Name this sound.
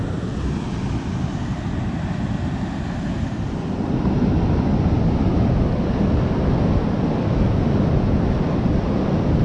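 rushing water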